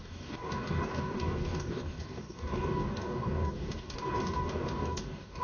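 Blowing through a blowpipe into a wood fire to fan it: four long breaths of about a second each, each with a steady hollow whistle from the pipe over a rushing hiss, and scattered sharp clicks between them.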